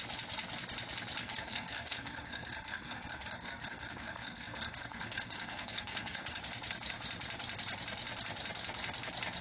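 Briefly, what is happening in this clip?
Homemade soda-can gamma Stirling engine running on a tea candle, its flywheel turning with a fast, steady ticking.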